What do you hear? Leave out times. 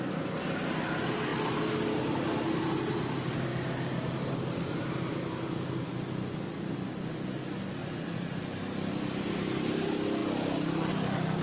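Background road traffic.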